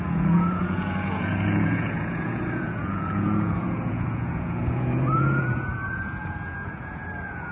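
Fire apparatus sirens wailing, several at once, their pitches rising and falling and overlapping; one sweeps up about four and a half seconds in, holds, and falls away near the end. A low rumble runs beneath.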